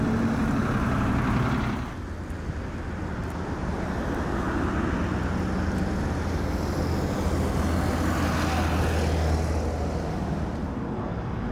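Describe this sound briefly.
Several cars passing one after another at low speed, their engines running with tyre and road noise.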